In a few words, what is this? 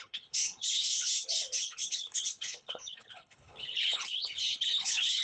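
budgerigar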